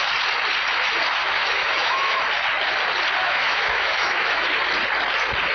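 Live audience applauding steadily after a comedian's punchline, with dense clapping from many people that begins to thin near the end.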